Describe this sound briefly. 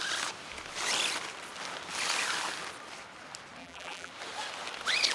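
Hilleberg Rogen tent poles clicking as the shock-corded sections snap together, with a dull knock among the clicks.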